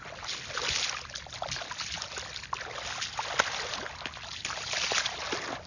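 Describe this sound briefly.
Hands scooping and groping through shallow muddy water and wet mud, with irregular splashing and sloshing that comes in uneven surges.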